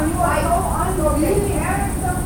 one minute for this corner: Kersnikova ulica